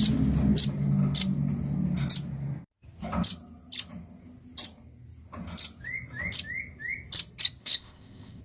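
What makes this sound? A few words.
nuthatch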